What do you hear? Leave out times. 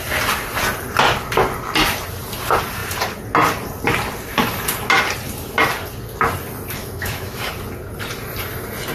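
Wooden spoon stirring pork in a stainless steel sauté pan, scraping and knocking against the metal, over a light sizzle of the meat frying.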